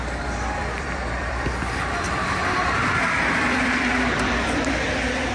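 Road traffic noise with a vehicle going by, swelling to a peak past the middle and easing off, over a steady low hum in the second half.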